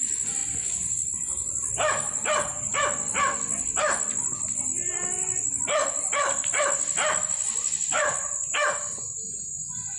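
Dog barking repeatedly, about a dozen short barks in quick, uneven succession that stop near the end; the dog is hungry and waiting for its food. A steady high insect buzz runs underneath.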